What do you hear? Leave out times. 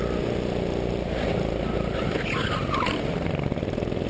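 Go-kart engine running steadily at speed, heard from the driver's seat.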